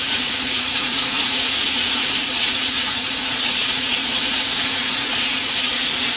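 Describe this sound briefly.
Pork and vegetables stir-frying in sesame oil in a frying pan over raised heat: a steady, even sizzle while they are turned with chopsticks. A steady low hum runs underneath.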